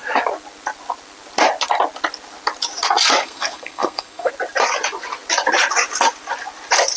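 A cardboard box being handled and opened by hand: irregular rustling and scraping of the flaps, with a few sharper taps and clicks.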